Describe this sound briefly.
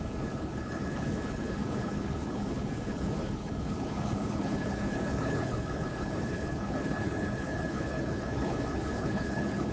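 A helicopter running on the helipad with its rotor turning, heard from inside the cabin. The rotor noise is steady and has a steady high whine over it.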